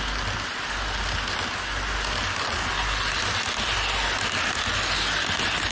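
HO-scale model E5 series shinkansen running on KATO Unitrack: the wheels roll along the rails with a steady hiss that grows louder as the train draws near and passes close. Quick clicks come in about halfway through, as the wheels cross the rail joints.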